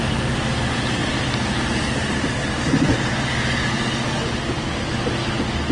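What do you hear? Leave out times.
Long Island Rail Road diesel push-pull train with C3 bilevel coaches standing at the platform, running with a steady low hum.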